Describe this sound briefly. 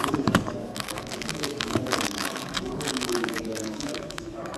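Clear plastic wrapper around a sunglasses cleaning cloth crinkling and rustling as it is handled, in two stretches of irregular crackle with a short pause between them.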